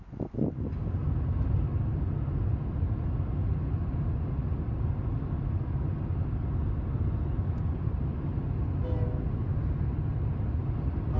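Wind buffeting the microphone for about a second, then a steady low rumble of a moving car's road noise mixed with a passing BNSF diesel freight train that it paces. Right at the end a multi-note locomotive horn begins to sound.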